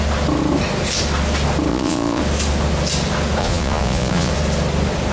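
A steady low hum with a few faint sharp clicks in the first few seconds, from a small knife cutting through food held in the hand over a dish.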